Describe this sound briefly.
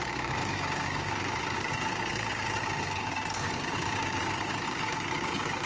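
Diesel engine of a Mahindra 475 DI tractor running hard under load as it tries to drag a loaded trolley out of mud, with a JCB backhoe loader's engine working behind it. The sound breaks off abruptly a few times.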